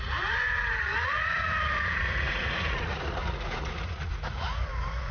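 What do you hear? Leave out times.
Electric motor and propeller of an RC model plane (Dynam Cessna 188, fitted with a larger prop) whining.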